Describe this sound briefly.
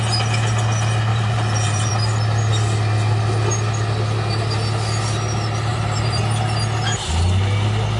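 Heavy diesel engines of a tipper truck and a crawler bulldozer running at a construction earth-fill site, a steady deep drone.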